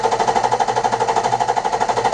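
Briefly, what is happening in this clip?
BMW N57D30 3.0-litre inline-six diesel running on six freshly fitted injectors, with the tester's fuel-system bleed routine raising the engine speed by itself.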